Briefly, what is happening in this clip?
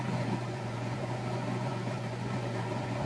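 Steady low hum under an even faint hiss, unchanging throughout: background room tone with no distinct event.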